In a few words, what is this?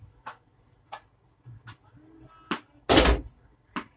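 tennis ball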